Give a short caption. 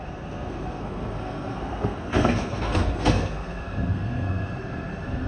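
Končar NT 2200 low-floor tram standing at a stop.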